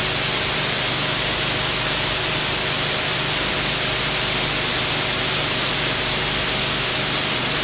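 Steady hiss with a faint low hum beneath it: noise on an otherwise empty soundtrack, with no other sound.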